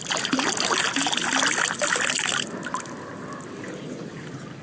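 Canal water pouring and gurgling out of a glass beer bottle for about two and a half seconds. A single sharp knock near the end.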